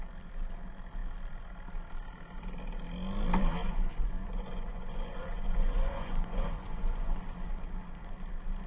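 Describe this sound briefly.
1999 Kawasaki KDX220R's two-stroke single-cylinder engine running, picking up revs briefly a few times. It is heard through a sealed camera case.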